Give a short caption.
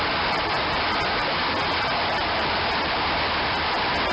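Loud, steady rush of tyre and road noise and wind on a microphone mounted in a moving car's wheel well, next to the front tyre, with frequent small ticks.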